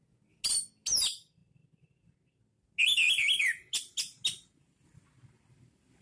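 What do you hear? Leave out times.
Orange-headed thrush (anis merah) singing in full, loud voice.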